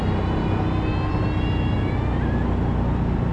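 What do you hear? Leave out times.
Kawasaki Mule 3010 utility vehicle's V-twin engine and drivetrain running steadily under way, with tyre and wind noise from the open cab, on a test drive for a reported bog at full throttle.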